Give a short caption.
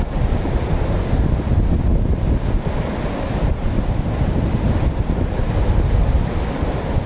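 Lidder River, a fast, shallow mountain river, rushing steadily over rocks and gravel, with wind rumbling on the microphone.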